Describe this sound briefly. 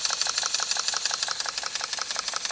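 Model Double Tangye twin-cylinder mill engine running on compressed air.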